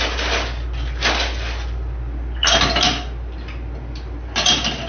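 Rustling and crinkling of artificial flowers and leaves being picked through by hand, in four short bursts, the loudest about two and a half and four and a half seconds in.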